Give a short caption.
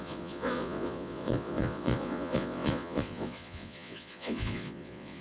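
Bare hands kneading, scraping and patting damp soil mixed with water into a clay-like mud.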